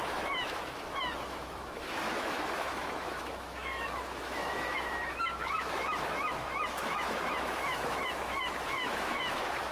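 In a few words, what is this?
seagull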